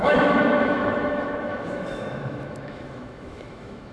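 A sharp knock, then a steady pitched hum that slowly fades away over about three and a half seconds.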